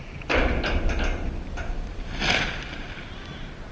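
A BASE jumper leaving a steel bridge and his parachute deploying below: a sudden loud rush about half a second in, a few short knocks and rustles, then a second loud rush of the canopy opening about two and a half seconds in.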